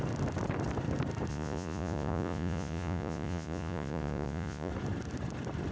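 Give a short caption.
Vehicle engine running while travelling over a rough dirt track, with wind buffeting the microphone throughout.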